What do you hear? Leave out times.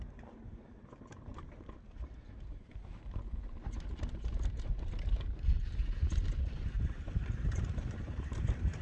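Mountain bike descending a rough trail at speed: tyres rumbling over dirt and rocks, the frame and drivetrain rattling, and wind buffeting the microphone.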